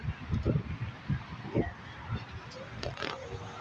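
Indistinct, muffled voices with irregular low rumbling on the phone's microphone.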